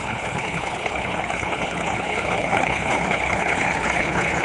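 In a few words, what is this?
drilling rig engine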